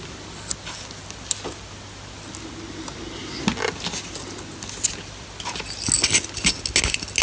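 Small metal tools and parts clicking and rattling as they are handled on a workbench. A few faint ticks at first, then a busy run of sharp clicks over the last few seconds, the loudest near the end.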